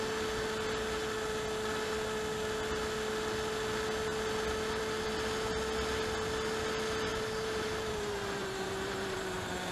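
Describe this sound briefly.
RC model aircraft's motor and propeller, heard through the onboard camera as a steady humming drone with a windy hiss.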